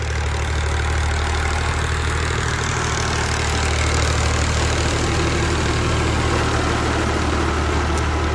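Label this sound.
tractor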